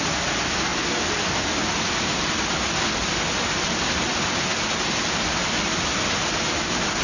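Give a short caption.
Waterfall pouring down rockwork and splashing into a pool: a loud, steady rush of falling water.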